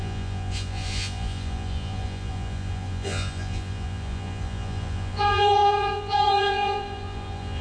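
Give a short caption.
Class S13 diesel multiple unit sounding its horn as it approaches.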